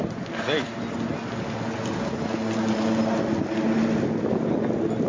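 Background voices talking, with a steady low engine hum that starts about a second in and runs until near the end.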